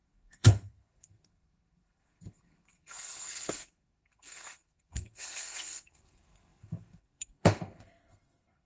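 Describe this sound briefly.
An aerosol cleaner sprayed in several short hissing bursts through its straw onto snowmobile exhaust power valve parts to clear off gunk. A few sharp metal clinks come between the bursts as the parts knock together or are set down.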